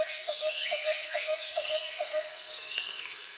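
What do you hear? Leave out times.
Raucous jungle soundscape.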